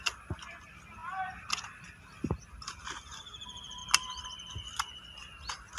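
Hand pruning shears snipping the branches of a young guava plant: several sharp, irregularly spaced clicks, the loudest about four seconds in. A bird calls in the background with a long trilled note in the second half.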